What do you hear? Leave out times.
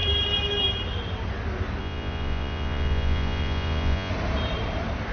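Low rumble of an approaching Vande Bharat electric train set.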